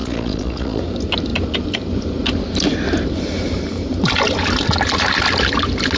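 Shallow muddy water trickling and splashing lightly as hands move through it, with small scattered clicks and splashes that grow busier about halfway through.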